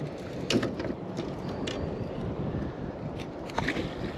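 Wind and choppy water slapping against a small boat's hull, a steady rushing wash, with a couple of short knocks, about half a second in and again near the end.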